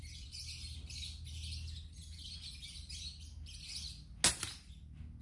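A GCMAG air rifle with a Lothar Walther polygon barrel fires a single pellet: one sharp shot about two-thirds of the way in, with birds chirping steadily behind it.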